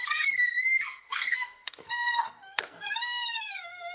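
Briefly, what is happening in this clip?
A young girl screaming and squealing with excitement: a string of high, gliding shrieks.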